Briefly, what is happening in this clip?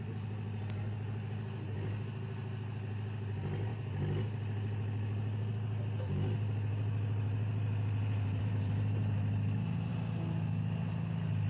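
Small Komatsu crawler bulldozer's diesel engine running steadily while it pushes soil with its blade, getting louder as the machine comes closer.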